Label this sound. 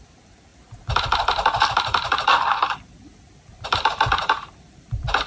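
clicking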